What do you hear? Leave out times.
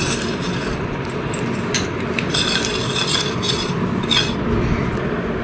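Scattered light clinks and scrapes of a spoon on a steel plate over a steady background hum.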